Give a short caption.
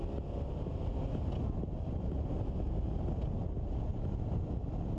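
A car driving on a wet road in the rain: steady engine and tyre noise with wind rumbling on the microphone.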